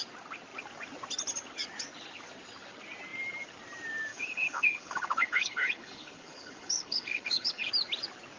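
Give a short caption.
White-rumped shama (murai batu) singing.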